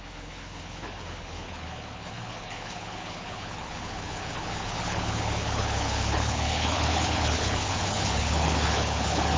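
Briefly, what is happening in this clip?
1964 VW Beetle's air-cooled 1500cc flat-four engine running.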